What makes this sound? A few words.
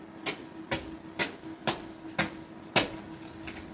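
ticks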